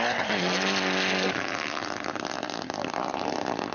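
Rally car engine at full throttle on a gravel stage. It revs up, drops with a gear change about half a second in, holds, then cuts off about one and a half seconds in. A fading crackling rush follows as the car pulls away.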